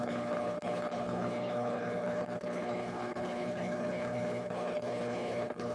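Motorboat engine running at a steady speed, a constant hum of even tones with no change in pitch.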